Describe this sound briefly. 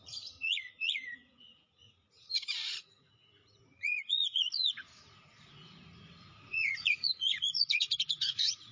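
Oriental magpie-robin (kacer) singing.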